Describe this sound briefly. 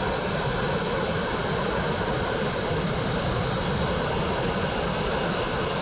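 Dustless (wet abrasive) blast nozzle spraying fine crushed glass and water at a brick wall: a loud, steady hiss as the stream strips cement-backed masonry paint off the brick.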